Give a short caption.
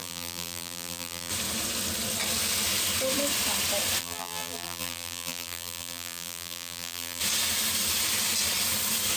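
Chilies, tomatoes and shallots sizzling in hot oil in a wok as they are stir-fried. A metal spatula scrapes and clicks against the pan now and then.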